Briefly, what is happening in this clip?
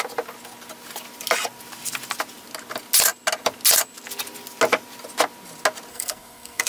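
Pallet-board slats being handled, knocked together and set down on a wooden workbench: irregular wooden knocks and clatter, some sharp and loud, over a faint steady hum.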